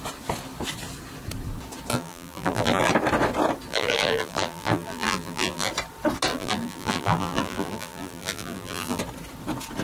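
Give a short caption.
Metal gauges being handled and fitted into an aluminium dashboard panel: irregular clinks and taps.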